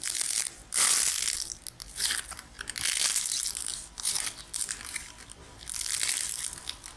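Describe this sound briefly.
Dried clay shell cracking and crunching as hands squeeze and tear it apart, with the soft clay underneath crumbling.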